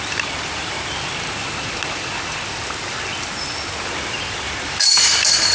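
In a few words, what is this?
disc golf basket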